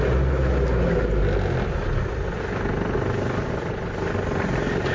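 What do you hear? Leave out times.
Off-road 4x4's engine and drivetrain heard from inside the cab on a muddy trail.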